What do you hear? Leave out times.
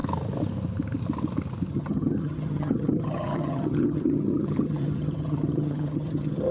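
Several dirt bike engines running at low speed over rough ground.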